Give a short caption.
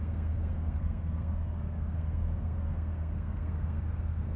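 Steady outdoor city ambience: an even, low rumble of distant traffic with no distinct events.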